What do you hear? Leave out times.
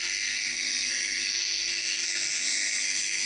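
Outdoor ambience: a steady high-pitched buzzing drone.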